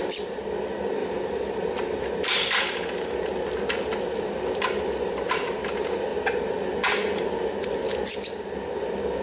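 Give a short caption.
Packing tape pulled off a handheld tape dispenser and laid onto an aluminium intercooler core: repeated short rips and taps over a steady hum.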